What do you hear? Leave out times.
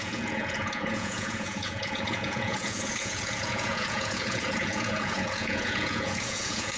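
Seasoned chicken wings sizzling as they fry in hot oil in a nonstick pan: a steady hiss that gets louder as more pieces go in, with scattered crackles and pops.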